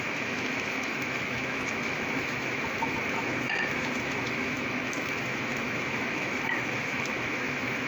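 Marinated chicken pieces sizzling steadily as they fry in butter and oil in a shallow pan, with a sharp click about halfway through and another about three seconds later.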